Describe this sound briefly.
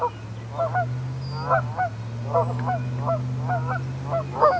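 A flock of Canada geese honking continuously, many overlapping downward-sliding calls.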